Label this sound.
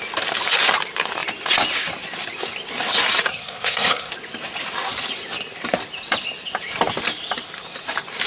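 drawknife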